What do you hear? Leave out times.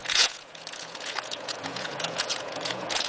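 Foil trading-card pack wrapper crinkling and tearing as it is pulled open by hand.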